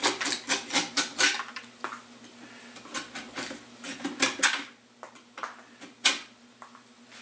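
A sharp knife shaving dried glue squeeze-out from the joints of a wooden hive box. A quick run of short scraping cuts comes first, followed by a few single cuts, the last sharp one about five and a half seconds in.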